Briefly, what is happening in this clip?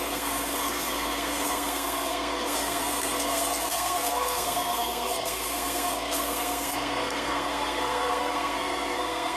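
Wood lathe running steadily while abrasive paper is held against the spinning wooden spinning-wheel bobbin, giving a rubbing hiss that comes and goes with each pass.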